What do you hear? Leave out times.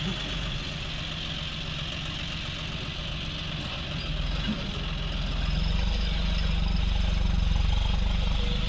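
Farm tractor's diesel engine running steadily under load while pulling a disc plough, with a low rumble and a slightly wavering hum.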